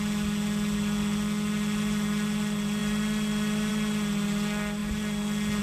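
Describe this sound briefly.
Motors and propellers of a small radio-controlled aircraft, heard from the camera it carries, holding a steady droning hum in flight.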